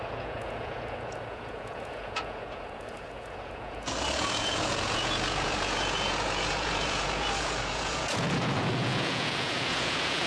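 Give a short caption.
Film soundtrack of a crawler bulldozer's diesel engine running.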